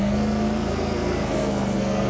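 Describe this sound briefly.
UTV engine driving across snow.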